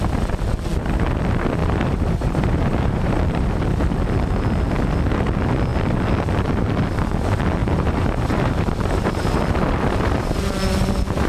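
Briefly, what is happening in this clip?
DJI Phantom quadcopter's motors and propellers whirring steadily, heard from the camera mounted on it, with wind buffeting the microphone.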